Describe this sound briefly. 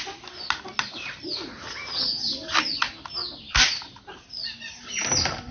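Plastic toy guns clicking and clacking as they are handled.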